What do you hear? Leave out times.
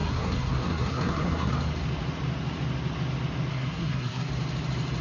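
Homemade magnet-motor test rig running: its DC motors and flywheels give a steady motor hum and mechanical whir.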